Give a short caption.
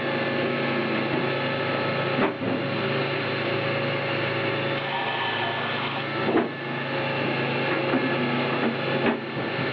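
Electro-hydraulic firewood processor running in full-auto: its 7.5 kW three-phase electric motor and hydraulic pumps hum steadily while the belt-driven chainsaw bar cuts through the log.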